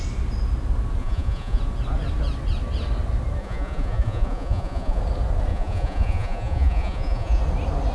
cologne, stadtgarten, parkbank weg süd
stereofeldaufnahmen im juni 2008 mittags
parkatmo und fliegerüberflug
project: klang raum garten/ sound in public spaces - in & outdoor nearfield recordings